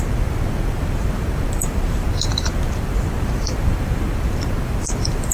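Computer mouse clicks, about six short, sharp clicks spread unevenly over a few seconds against a faint steady hiss.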